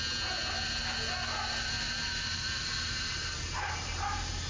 桃米里埔里鎮, Taiwan - A small village in the evening
Cicadas sound, Dogs barking, Ecological pool, A small village in the evening
Puli Township, 桃米巷52-12號